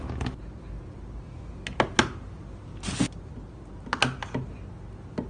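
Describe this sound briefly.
Scattered clicks, knocks and light clinks of things being handled on a tabletop: a lunch bag and a ceramic dish with a fork.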